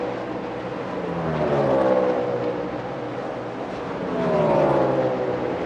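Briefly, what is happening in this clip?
NASCAR stock cars at racing speed, their V8 engines passing one after another, each dropping in pitch as it goes by.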